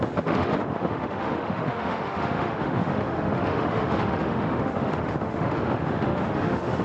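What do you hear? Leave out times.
Heavy rain mixed with hail falling steadily, a dense hiss, with wind rumbling on the microphone.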